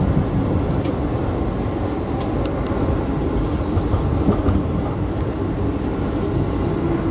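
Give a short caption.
Steady running noise of a moving Amtrak passenger train heard from inside the coach: the rumble of the wheels on the rails and the car's ride noise, with a faint hum.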